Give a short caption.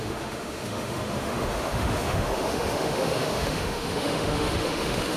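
Air rescue helicopter hovering low overhead and descending to land.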